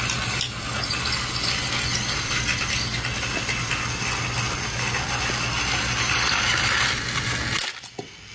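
A battery-powered toy train's small motor and plastic gears whir steadily with a low hum. A sharp click comes near the end, and the whirring drops out for about a second before starting up again.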